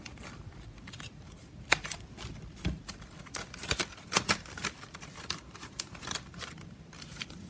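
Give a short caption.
Stiff plastic strapping band being woven by hand: faint, irregular clicks and scrapes as the strips are pushed, bent and pulled through the weave.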